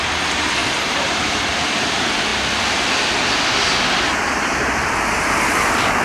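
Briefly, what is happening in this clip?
Street traffic and vehicle noise.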